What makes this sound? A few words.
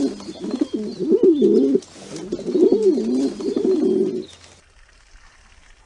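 pigeon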